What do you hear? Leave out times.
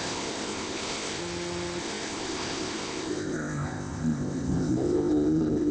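Portable fire pump's petrol engine running hard at high revs.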